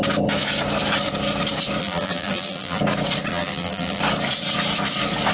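Steady engine-like machine noise running throughout, a low hum under a bright hiss, with a few faint clicks.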